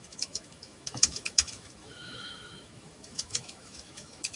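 Typing on a computer keyboard: light key clicks at uneven spacing, in small clusters. A faint brief high tone sounds about halfway through.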